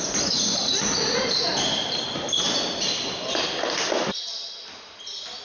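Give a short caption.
Indoor basketball game sounds in a large, echoing sports hall: players' voices and a basketball bouncing on the floor.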